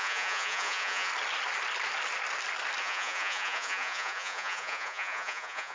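Audience applauding: steady clapping from many hands that begins to die away at the end.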